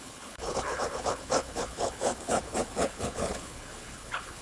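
Hands pressing and spreading soft dough, a quick run of even rubbing strokes at about four a second that stops about three and a half seconds in.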